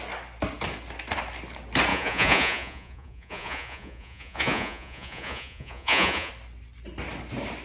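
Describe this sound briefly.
A large cardboard furniture box being broken down by hand.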